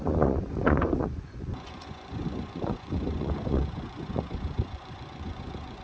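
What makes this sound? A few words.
wind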